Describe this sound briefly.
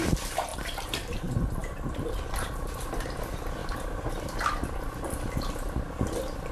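Water sloshing and splashing in a toilet bowl as a hand stirs and crushes a block of instant ramen noodles in it, with irregular splashes throughout.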